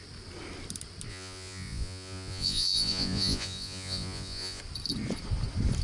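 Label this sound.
insects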